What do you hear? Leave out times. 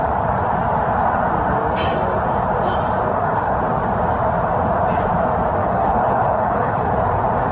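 Horse's hooves on soft arena footing.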